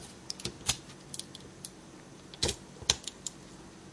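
Small plastic Transformers Siege figure clicking as its joints and parts are moved and snapped into place by hand during transformation: scattered light clicks, with the two loudest close together a little past halfway.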